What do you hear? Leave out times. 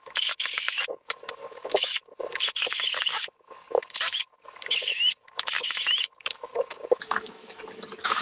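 Cordless drill-driver run in a quick string of short bursts on the small screws of a 3D-printed plastic tank hull.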